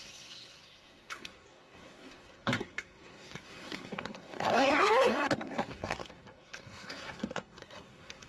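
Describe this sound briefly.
Food sizzling in a hot pan.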